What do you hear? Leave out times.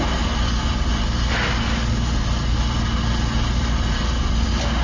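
Brazing torch flame burning with a steady hiss as it heats a copper refrigerant joint at the filter drier to unsweat it, over a steady low hum.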